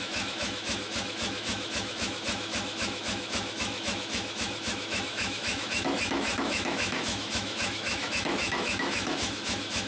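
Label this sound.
power hammer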